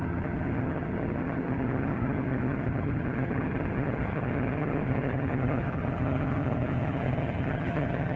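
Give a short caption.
Motorcycle engine under way, its pitch climbing steadily as the bike accelerates.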